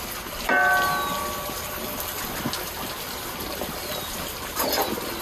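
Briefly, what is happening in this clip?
Cooking sounds.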